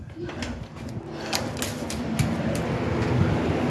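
Rustling and handling noise from a phone being moved about and held against clothing, with a few sharp clicks near the middle.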